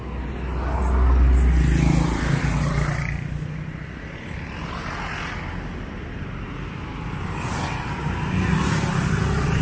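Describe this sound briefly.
Street traffic: motor scooters and cars passing one after another, their engines swelling and fading.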